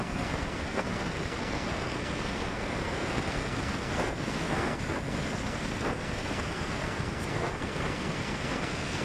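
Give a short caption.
Steady rushing wind noise from airflow buffeting an onboard camera's microphone on a Valenta Volcano RC sailplane in flight, with no motor tone heard.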